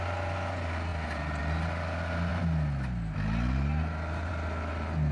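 Diesel engine of a tracked rice combine harvester running steadily, its engine speed dipping and picking up again about three seconds in and dipping once more near the end as the machine works through the soft, boggy field.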